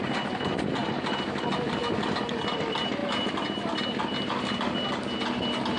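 A barge ferry's motor running steadily at low revs, with a thin, high beeping tone over it and scattered light clicks and knocks.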